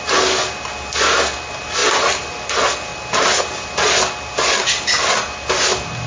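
Vent brush raking through short hair: a series of short rasping strokes, roughly one a second.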